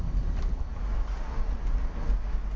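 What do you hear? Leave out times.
Angels Flight funicular car rolling down its incline track, a steady low rumble with a few sharp clicks, as the car slows toward the bottom station.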